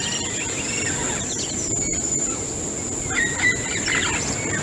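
Birds chirping and twittering in short, scattered calls over a steady high-pitched insect drone and a low background hiss.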